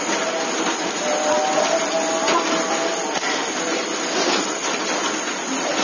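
Wood fire burning under fish grilling on a wire rack: a steady hiss of sizzling and burning with faint crackles.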